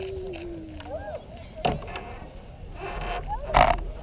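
Distant spectators' voices and calls, one long drawn-out call falling in pitch in the first second. There is low wind rumble on the microphone late on, a few sharp knocks, and the loudest, just before the end, is a bump.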